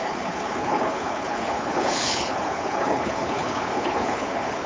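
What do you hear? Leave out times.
JR Central 211 series electric multiple unit running along the line, heard from inside the leading car.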